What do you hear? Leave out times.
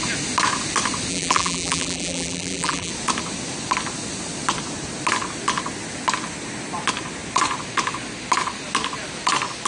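Wooden palas (beach paddles) striking a small ball in a fast, continuous rally.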